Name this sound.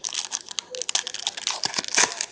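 card pack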